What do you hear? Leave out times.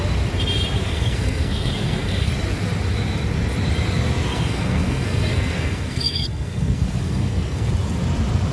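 Roadside traffic noise: a steady low rumble of passing vehicles, with a few brief high tones now and then.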